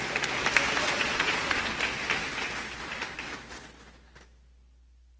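Audience applauding: many hands clapping at once, starting abruptly, holding for about four seconds, then thinning out and stopping about four seconds in. A single short knock near the end.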